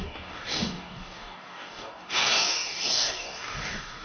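A person's loud exhale, about a second long, starting about two and a half seconds in, with a shorter, softer breath near one second.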